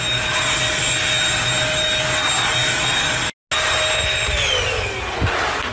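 Corded stick vacuum cleaner's motor running with a steady whine, then winding down in a falling glide about four and a half seconds in as it is unplugged at the wall socket. Two short clicks follow near the end.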